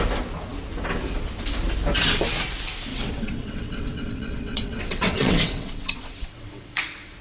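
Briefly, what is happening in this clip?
Old service lift without inner doors.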